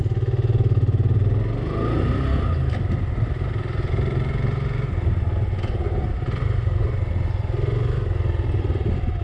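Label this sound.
motorcycle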